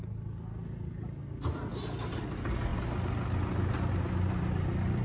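New Holland Ghazi tractor's diesel engine running, with the engine note rising and getting louder about one and a half seconds in as the tractor is driven off.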